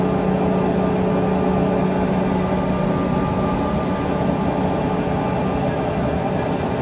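Steady cabin drone of an Embraer ERJ145's rear-mounted Rolls-Royce AE 3007 turbofans at low taxi power: an even hum with a few faint steady whining tones, not rising.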